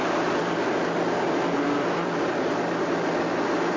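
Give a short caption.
Electric interurban railcar running along the track, heard from on board.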